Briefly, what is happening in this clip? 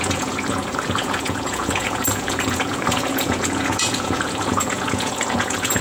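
A metal spoon scooping thick prawn-and-potato curry from a kadai onto a steel plate: wet sloshing and scraping, with a few sharp clinks of metal on metal.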